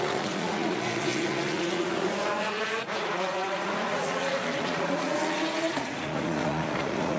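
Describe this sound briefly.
Several race cars' engines running hard as they pass along the track, overlapping one another. Their pitch climbs in repeated steps as the cars accelerate up through the gears.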